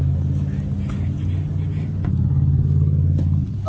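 A low, steady engine hum, as of a vehicle running nearby, with a few faint clicks over it; it swells a little past the middle and cuts off shortly before the end.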